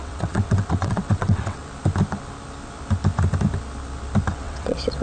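Computer keyboard typing: quick runs of keystrokes with short pauses between them.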